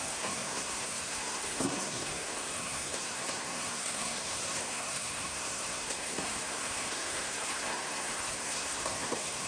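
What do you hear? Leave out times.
Automatic carton encasing machine running: a steady hiss and hum of machinery, with a few sharp clicks and knocks from its moving parts as it folds a cardboard case.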